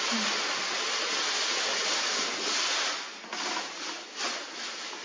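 Tissue paper rustling and crinkling as it is pulled out of a paper gift bag, in an irregular run of crackles that is loudest about three seconds in.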